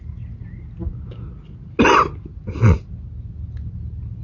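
A man coughs twice, about halfway through: one loud cough, then a shorter, quieter one just after.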